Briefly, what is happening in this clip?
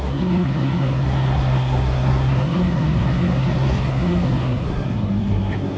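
Vehicle engine running at a steady speed while driving along a gravel farm drive.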